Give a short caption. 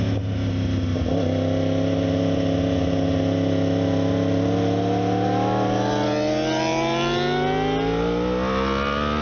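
2016 Yamaha R1's crossplane inline-four with a cat-delete exhaust, ridden hard on track.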